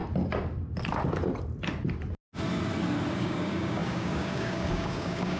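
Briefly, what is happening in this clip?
Cordless oscillating multi-tool running at a steady pitch.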